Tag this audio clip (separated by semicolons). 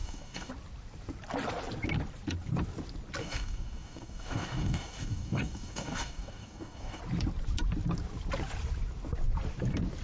boat; creak; river; rowing; rowlock